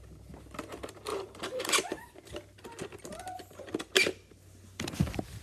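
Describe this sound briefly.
Handling noise: rapid clicks, taps and rubbing as hands handle a plastic VHS clamshell case.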